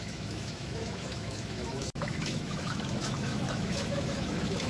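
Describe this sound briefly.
Heavy rain falling on a flooded alley, with water running and splashing in many small sharp spatters over a low steady rumble.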